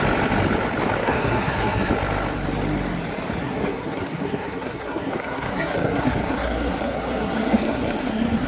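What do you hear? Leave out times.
Car engine running and tyre and road noise as the car drives along, heard from inside the car: a steady low rumble that eases off briefly a few times.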